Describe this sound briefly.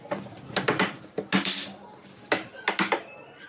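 Irregular sharp knocks and clicks, like wooden parts and tools being handled and tapped on a workbench.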